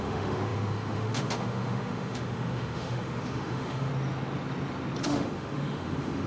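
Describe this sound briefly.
Steady low vehicle hum.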